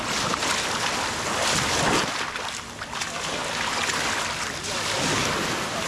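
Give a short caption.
Small waves breaking and washing over sand and pebbles right at the shoreline.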